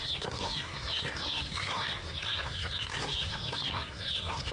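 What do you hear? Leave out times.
Chickens, likely chicks, peeping constantly.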